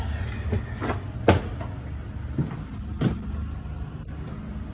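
Footsteps on a hardwood floor: a run of irregular knocks and thumps, the loudest about one and a half seconds in, over a low rumble.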